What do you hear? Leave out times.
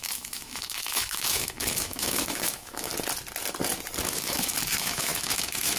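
Paper and card rustling and crinkling as a vinyl record's gatefold sleeve is opened and its paper sleeves handled.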